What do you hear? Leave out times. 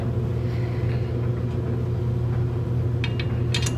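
Steady low mechanical hum of running equipment, with a few light metallic clicks as the bolts and nuts on a circulator pump's brass flange are handled.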